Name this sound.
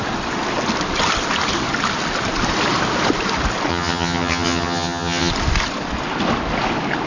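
rapids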